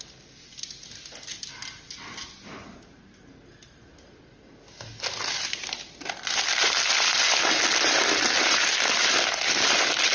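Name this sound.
plastic bag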